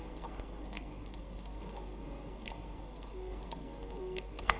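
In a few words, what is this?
computer mouse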